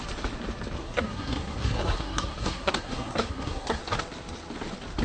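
Mountain bike descending a rocky trail: tyres rolling over rock, with many irregular sharp knocks and rattles from the bike over a steady low rumble.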